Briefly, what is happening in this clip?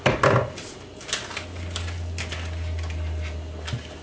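A wooden spoon stirring chicken soup in a metal pot, with scattered knocks and clatters of the spoon and pot.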